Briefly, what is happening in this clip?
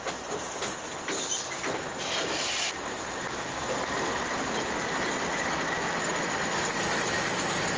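Three GE diesel locomotives (two D9-44CW and a D8-40C) running light past at close range, with no cars behind them: engines running and steel wheels rolling over the rails.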